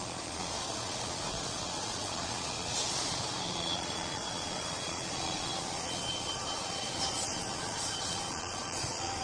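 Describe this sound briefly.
Citizen A20 Swiss-type CNC lathe running a machining cycle behind its closed door: a steady machine hum and hiss with cutting oil spraying, broken by sharp clicks and short whining tones from the tool and spindle moves.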